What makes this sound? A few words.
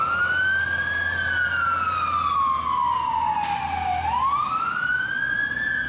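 fire engine siren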